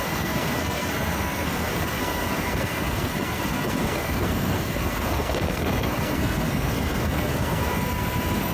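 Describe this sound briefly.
Helicopter heard from inside the cabin with the door open: rotor downdraft and engine running loud and steady as it comes down low over the water onto a ship's flight deck, with a thin steady whine above the noise.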